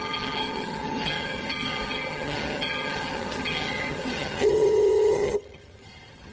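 Virginia & Truckee No. 25 steam locomotive on the move, its bell ringing about once a second. About four and a half seconds in, the steam whistle gives one short blast of about a second, the loudest sound here.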